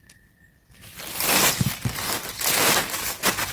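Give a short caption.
Dry beech leaves and twigs on the forest floor crackling and rustling as a porcini mushroom is pulled out of the litter by hand.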